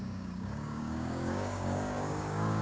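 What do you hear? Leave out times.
Vehicle engine under way, its pitch rising and falling with the throttle.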